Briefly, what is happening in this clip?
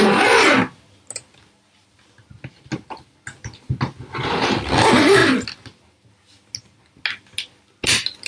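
A hard-shell suitcase being closed.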